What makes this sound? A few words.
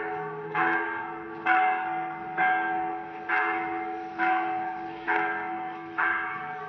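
church bell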